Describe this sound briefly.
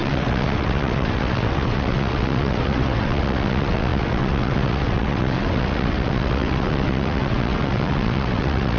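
Loud, steady rush of airflow on the microphone of a microlight in flight, an unbroken hiss with no clear engine note standing out above it.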